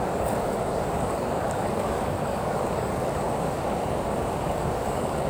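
Steady rush of river water spilling over a low weir.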